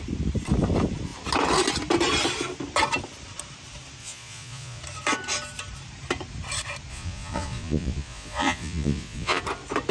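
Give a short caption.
Titanium camp pots being unpacked from a mesh stuff sack and set down on a plastic camp table: fabric rustling and sliding, with many light clinks and knocks of metal against metal and against the tabletop.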